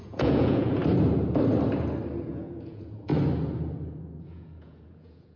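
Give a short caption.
Foosball table in play.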